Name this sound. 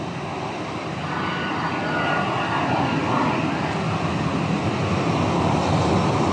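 jet engine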